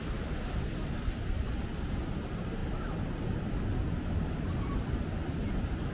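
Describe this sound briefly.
Wapama Falls' water rushing steadily down over the rocks, a dense constant noise of falling water.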